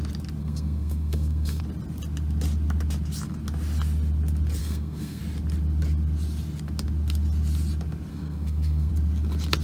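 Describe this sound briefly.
Origami paper being folded by hand.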